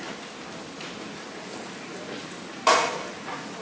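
Low murmur and shuffling of a seated orchestra and audience in a school auditorium, with one sharp knock about three seconds in.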